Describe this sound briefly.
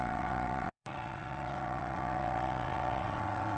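Steady hum of factory machinery, with several held tones over a low drone.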